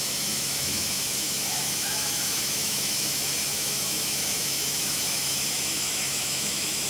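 Steady hiss with a faint low hum underneath, dropping slightly in level near the end.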